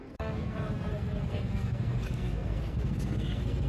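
A steady low rumble with voices over it, starting abruptly about half a second in.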